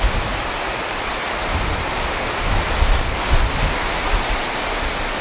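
Outdoor ambience: a steady hiss with irregular low rumbles on the microphone, typical of wind.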